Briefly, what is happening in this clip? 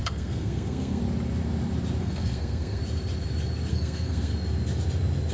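Steady low rumble, like a motor running nearby.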